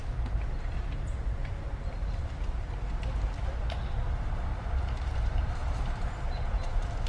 all the mornings of the ... - jul 30 2013 tuesday 07:32